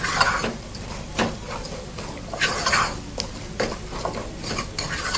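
Wooden spoon stirring a thick peanut sauce in a non-stick pot, with soft, irregular scrapes and knocks of the spoon against the pot.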